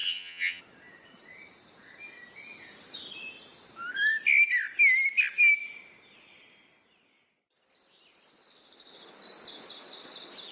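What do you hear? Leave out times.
Birdsong.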